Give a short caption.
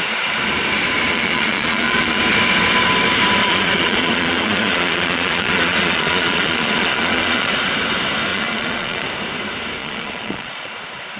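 Koleje Mazowieckie EN57AL electric multiple unit running past along the platform, a dense rumble of wheels and running gear with a steady thin whine.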